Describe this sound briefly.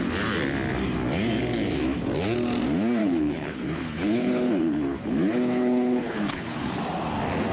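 Motocross bike engine heard from the rider's helmet camera, revving up and down repeatedly through the track's turns and jumps.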